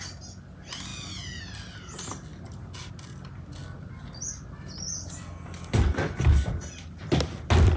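A few dull thumps and knocks, like things being bumped while handling the bead-making setup, the two loudest about two-thirds of the way in and a little before the end. Earlier there is only faint handling noise and a brief high falling squeak about half a second in.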